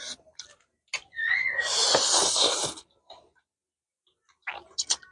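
A loud slurp of spicy noodles lasting about a second and a half, with softer chewing and a few sharp clicks near the end.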